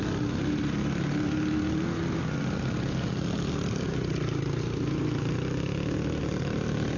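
ATV (quad bike) engine running while riding, its pitch rising and falling with the throttle. Near the end it drops to a rougher, pulsing idle.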